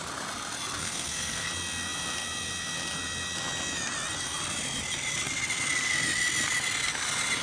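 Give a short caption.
A small battery-powered toy car and a toy locomotive run on segmented plastic tracks, making a steady clattering rattle of little wheels and motors.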